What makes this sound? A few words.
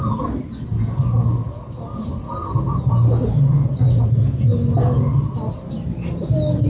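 cat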